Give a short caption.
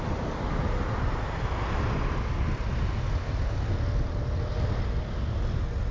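Street traffic noise.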